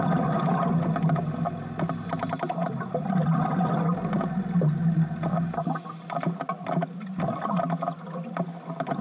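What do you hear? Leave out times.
Scuba diver breathing through a regulator, heard underwater.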